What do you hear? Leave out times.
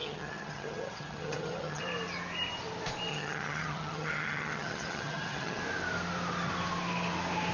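Birds chirping over a low steady hum.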